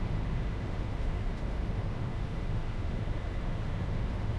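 Steady low rumble of engine and airflow noise inside the cockpit of a Boeing 747-400 freighter climbing after takeoff, with a faint steady high tone above it.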